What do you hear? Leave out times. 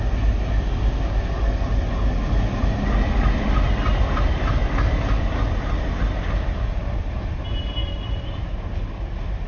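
Indian Railways WDM3A diesel-electric locomotive (ALCO 16-cylinder 251 engine) running light past at close range.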